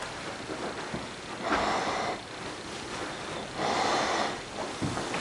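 Soft breathing close to the microphone, one breath about every two seconds.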